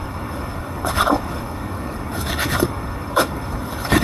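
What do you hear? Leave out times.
Chef's knife cutting blanched squid on a wooden cutting board: about six separate knocks of the blade on the board, irregularly spaced.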